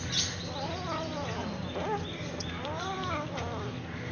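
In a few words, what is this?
kitten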